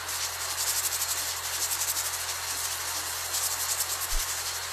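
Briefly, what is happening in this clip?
Crickets chirping in a dense, fast high trill over a steady low electrical hum.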